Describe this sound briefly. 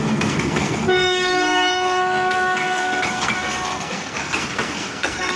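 A diesel-hauled passenger train passing close by.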